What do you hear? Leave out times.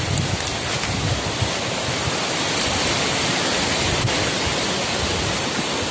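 Steady, even hiss of open-air background noise.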